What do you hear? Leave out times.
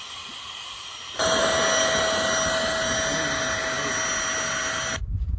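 Small battery-powered air mat inflator pump running steadily while blowing up a Therm-a-Rest NeoAir XLite sleeping mat. It jumps louder.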